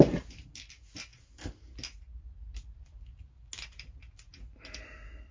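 Brass quick-connect gas fittings and hose clips being handled: scattered small metallic clicks and clinks, with a louder knock near the start.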